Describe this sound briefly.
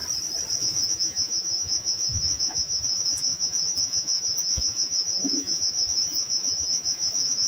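A cricket trilling without pause, a steady high-pitched pulsing note, with a few faint light clicks beneath it.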